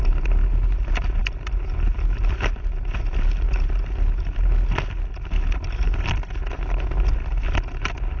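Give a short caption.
AC Mayan electric off-road mobility scooter riding over a rough gravel track, picked up by a camera mounted on the scooter: a steady low rumble with scattered knocks and rattles over the bumps.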